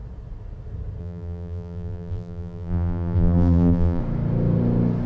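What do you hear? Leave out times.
Mercedes-AMG C63S's twin-turbo V8 heard from inside the cabin.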